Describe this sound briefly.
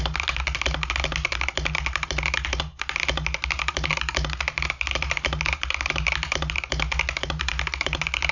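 Continuous typing on a mechanical keyboard fitted with Gateron CJ linear switches: a dense, fast stream of keystrokes, a little on the clackier side.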